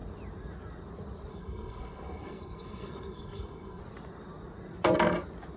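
A single short, sharp clatter about five seconds in as a white board is set down on the ground in front of a beehive, over a faint steady buzz of honey bees flying around the hive.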